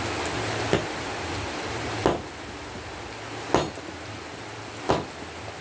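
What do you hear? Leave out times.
Sledgehammer blows on red-hot breaker-chisel steel held on an anvil, forging it into a machete blade.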